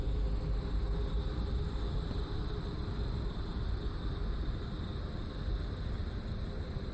basel, dreispitz, lüftung an bahngleisen
abends im bahn- und verladegelände dreispitz, die aussenlüftung eines kühlgebäudes an den bahnanlagen
soundmap international
social ambiences/ listen to the people - in & outdoor nearfield recordings